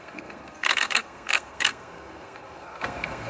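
Camera shutter firing: a quick burst of clicks about half a second in, followed by a few more single clicks.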